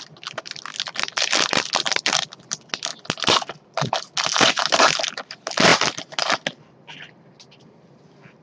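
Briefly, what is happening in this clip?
Gloved hands unwrapping and opening a sealed trading-card box: plastic wrap crinkling and cardboard scraping in irregular bursts, with sharp clicks and taps between them.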